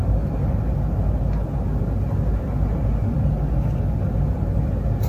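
Steady low background rumble, with a couple of faint clicks.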